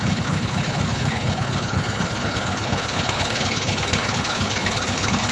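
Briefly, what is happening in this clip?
Scania V8 truck engine idling steadily through open, straight-through exhaust pipes, a low, even rumble with no revving.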